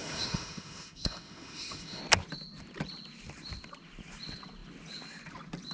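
Casting and working a lure on a baitcasting rod and reel: a sharp click as the cast goes out, another loud click a couple of seconds later, and a short high tone that repeats about every two-thirds of a second.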